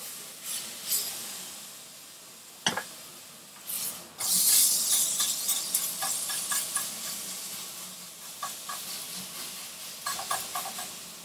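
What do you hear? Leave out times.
Peppers sizzling in a frying pan while a wooden spatula stirs them, with scattered light knocks and scrapes of the spatula on the pan.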